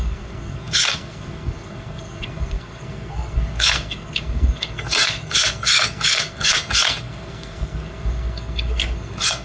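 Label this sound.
cordless drill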